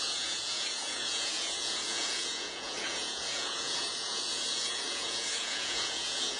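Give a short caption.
Steady hissing rush of water running from a wall tap.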